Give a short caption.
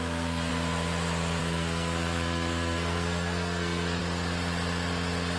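Ventrac 4520 compact tractor's engine running steadily under throttle at a nearly constant pitch.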